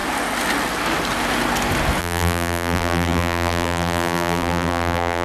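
A bunch of road-racing cyclists passing close by: a loud, steady rushing noise, with a low rumble joining about one and a half seconds in.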